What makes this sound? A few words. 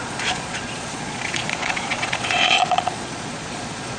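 cat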